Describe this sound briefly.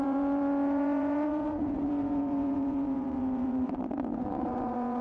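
Kawasaki ZX-10R's 1000cc inline-four with a full aftermarket exhaust, running at high revs under load on the motorway.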